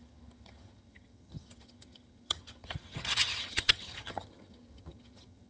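Scattered light clicks and taps, with a short cluster of louder clicks and a brief rustle around three to four seconds in, over a faint steady electrical hum.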